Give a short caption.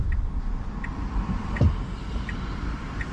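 Car driving, heard from inside: a steady low rumble of road and engine noise.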